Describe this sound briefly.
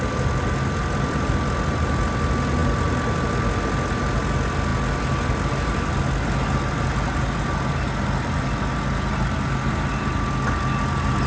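2006 Lincoln Mark LT pickup's 5.4-litre V8 idling steadily under the open hood, a low hum with a thin steady whine above it.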